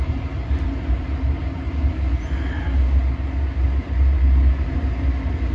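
Steady low background rumble that wavers in level, with no distinct sounds over it.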